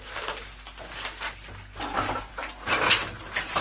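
Irregular knocks, scuffs and rustling of a person moving about out of sight, with a brief squeak near the end.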